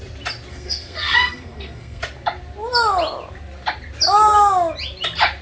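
Green Amazon parrot giving a series of squeaky, arching calls, a string of short ones building to a louder, longer call near the end, with sharp clicks in between.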